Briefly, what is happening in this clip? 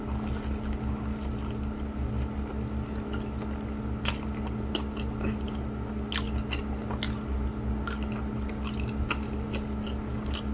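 Close-up eating sounds: biting and chewing baked sushi wrapped in roasted seaweed (nori), with scattered short crisp crunches over a steady background hum.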